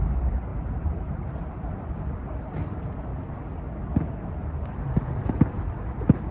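A basketball bouncing on a hard outdoor court: several sharp thuds with a short ring, mostly in the second half, the loudest near the end. Under it, a steady low rumble of traffic.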